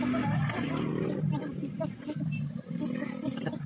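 A small child's hoarse, raspy voice vocalizing and babbling without clear words, in short pitched stretches that stop and start.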